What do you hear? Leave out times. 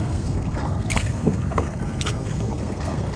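Kayak paddle strokes.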